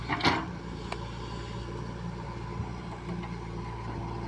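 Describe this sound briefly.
JCB 3DX backhoe loader's diesel engine running steadily under the load of digging.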